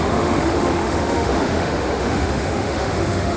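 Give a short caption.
London Underground Central Line 1992 Stock train running into the platform and slowing, its motor whine falling steadily in pitch over the steady noise of wheels on track.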